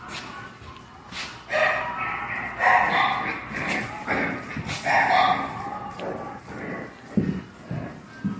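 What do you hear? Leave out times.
Several puppies yapping and growling in play as they wrestle, in bursts.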